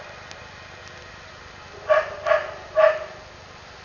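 A dog barking in short sharp barks: one at the start, then three in quick succession about two seconds in.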